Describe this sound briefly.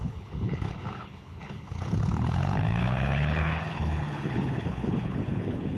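Farm tractor engine running while pulling a disc harrow over tilled soil.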